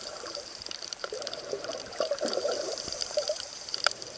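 Underwater sound picked up by a snorkeller's camera in its waterproof housing: faint, muffled movement of water with many scattered small clicks and crackles.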